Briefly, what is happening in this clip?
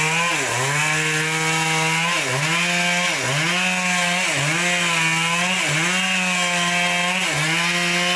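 Chainsaw running at high revs against the base of a tree trunk.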